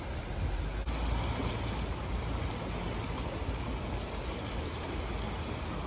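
Fast-flowing floodwater rushing and churning around submerged trees: a steady roar of water with a deep rumble underneath.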